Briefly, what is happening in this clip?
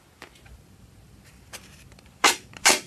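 A filled rubber balloon being squeezed and rubbed by fingers, its skin squeaking and crackling in quick runs of sharp clicks.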